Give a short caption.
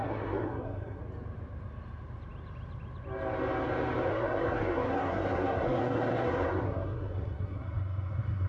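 CSX GE ES44AH locomotive's Nathan K5HL five-chime horn sounding the grade-crossing signal: two long blasts.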